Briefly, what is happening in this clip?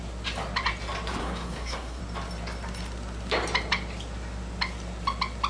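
Java sparrows in a wire cage: scattered sharp clicks and clinks, with a few brief high chip calls.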